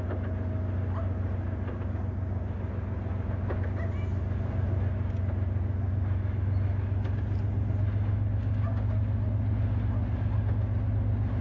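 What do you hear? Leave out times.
3TE10M diesel locomotive's two-stroke diesel engines running hard with a loud, low drone.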